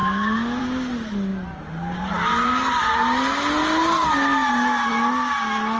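Jaguar F-Type drifting: its engine revs rise and fall while the rear tyres squeal as they spin and slide, louder from about two seconds in.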